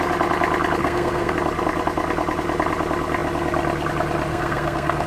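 Mercedes-Benz C63 AMG Performance (W204) idling steadily just after a cold start, its naturally aspirated 6.2-litre V8 heard through the stock exhaust at the quad tailpipes. A deeper note grows in a little past halfway.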